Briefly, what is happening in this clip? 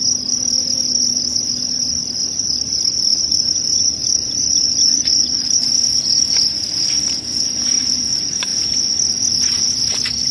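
Crickets in the breeding pens chirping steadily in a continuous high-pitched chorus.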